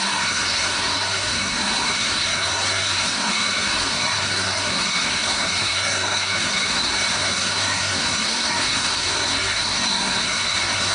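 Surface grinder running on a spark-out pass, its newly balanced wheel barely cutting: a steady machine hum with a low tone that swells and fades about every one and a half seconds. The sound cuts off suddenly at the very end.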